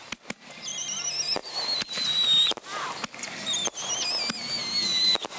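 Fireworks going off together: a dozen or so sharp bangs, with several high whistles overlapping from about a second in, each warbling and falling in pitch.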